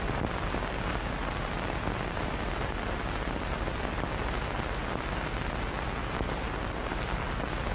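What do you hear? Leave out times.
Steady hiss with a few faint scattered clicks: the background noise of an old film soundtrack.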